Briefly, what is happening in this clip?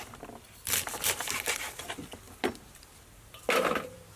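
Water poured from a plastic dipper into a stainless steel basin and splashed about as food is washed, with scattered clinks and knocks of dishes and rustling plastic bags as ingredients are handled.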